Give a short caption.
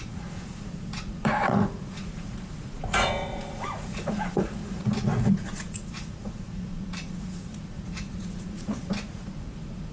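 Tools being handled on a bench during hand soldering: a few scattered knocks and clicks as the flux pen is put down and the soldering iron is picked up.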